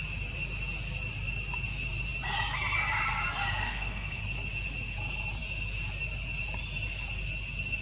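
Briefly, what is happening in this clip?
Steady, high-pitched drone of insects, such as crickets or cicadas, in the forest.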